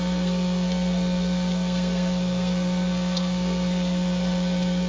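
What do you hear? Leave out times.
Steady electrical mains hum in the recording chain: a strong low buzzing tone with a ladder of higher tones, unchanging throughout, with a few faint ticks.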